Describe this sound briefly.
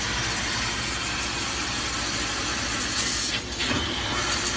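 Tube laser cutting machine running while it cuts round metal tube.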